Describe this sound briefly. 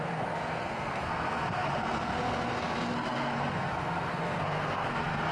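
The 1996 Ford F350's 5.8-litre V8 gas engine running steadily.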